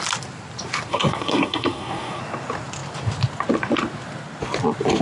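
Footsteps on packed dirt: irregular light crunches and scuffs, with a few sharper clicks and knocks from things handled while walking.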